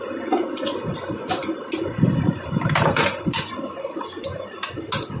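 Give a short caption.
Light clicks and knocks of a circuit board and its wiring being handled, scattered irregularly over a faint steady hum.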